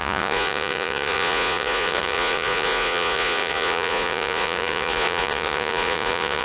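A vehicle horn held down, over steady noise. It sounds two notes together at first, changes to a single note about three and a half seconds in, and cuts off near the end.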